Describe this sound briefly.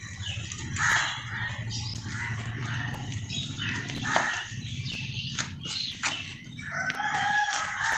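Birds calling throughout, many short chirps and calls overlapping.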